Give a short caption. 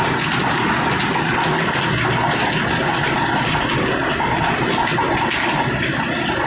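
Steady, unbroken rushing background noise at an even level.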